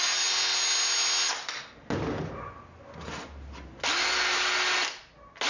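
Two 20V cordless drills free-running with no load, one after the other. A Porter Cable drill's motor whirs for about a second and a half. After a pause, a Stanley drill runs in two short bursts of about a second each, at a slightly lower whine. Each burst rises quickly in pitch as the trigger is pulled, and the two motors sound different, a sign that the drills carry different motors.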